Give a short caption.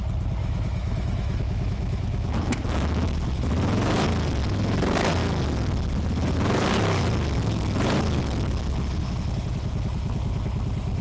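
2015 Harley-Davidson Street Glide's 103 cubic inch V-twin idling through Vance & Hines 4-inch slash-cut slip-on mufflers.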